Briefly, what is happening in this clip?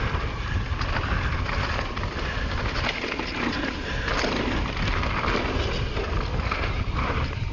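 Wind buffeting a GoPro microphone during a fast downhill mountain-bike descent, a continuous loud rumble. Over it come the rough noise of tyres on rocky trail and frequent knocks and rattles from the bike.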